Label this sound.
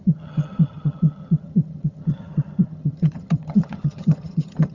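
kick drum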